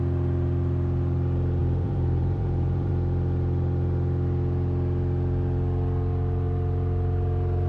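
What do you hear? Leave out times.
Single-engine Mooney M20F's fuel-injected four-cylinder 200 hp Lycoming IO-360 engine and propeller running steadily at high power, heard inside the cockpit.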